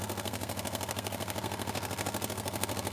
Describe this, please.
Soundscapes > Other
Wildcards Drag Race 2025